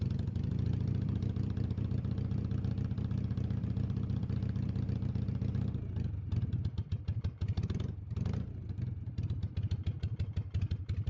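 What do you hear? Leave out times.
Harley-Davidson Shovelhead V-twin engines running. The first engine runs.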